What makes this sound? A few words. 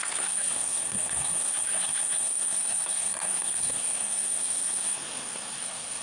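insect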